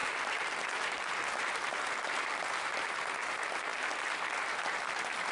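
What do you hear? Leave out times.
Audience applauding steadily right after the piece ends.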